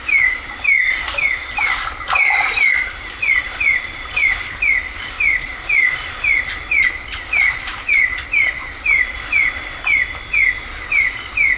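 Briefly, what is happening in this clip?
Night-time chorus of insects.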